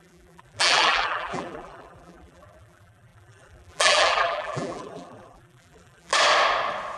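Softball bat striking front-tossed softballs three times, about every two and a half seconds. Each hit is a sharp crack that rings out and fades over about a second, and a softer knock follows each one.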